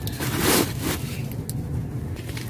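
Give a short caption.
Woven plastic sacks rustling and scraping as a hand pushes and pats them, in about four bursts.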